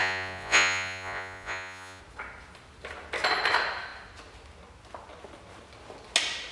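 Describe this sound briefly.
Metal parts on a handheld rotary polisher's spindle clink together while a buffing wheel is changed. There are about five sharp clinks spread through, each with a short metallic ring, and no motor running.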